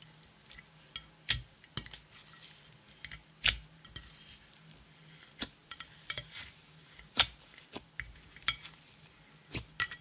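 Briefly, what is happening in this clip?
A plastic spatula scraping crumbled pressed eyeshadow out of its compact and tapping against the compact and a glass container: scattered sharp clicks and taps, a few of them loud, with quiet stretches between.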